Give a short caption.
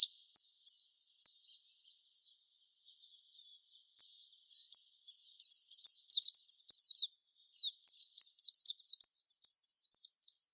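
Japanese white-eye singing in the fast, continuous 'ngalas' style.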